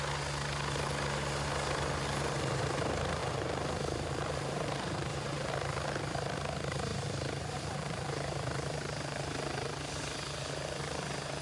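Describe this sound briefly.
AgustaWestland AW109 twin-turbine helicopter descending to land close by, its main rotor beating and turbines whining steadily and loudly.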